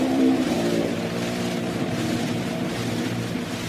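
Closing notes of the instrumental accompaniment on a 1912 His Master's Voice 78 rpm acoustic recording, after the singer's last note, dying away under steady surface hiss and crackle.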